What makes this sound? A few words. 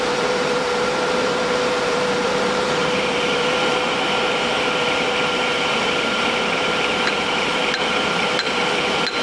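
workshop machinery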